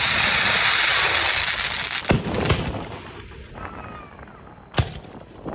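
Aerial firework shells: a fizzing hiss for the first couple of seconds, then sharp bursting bangs, two close together about two and a half seconds in and two more about a second apart near the end.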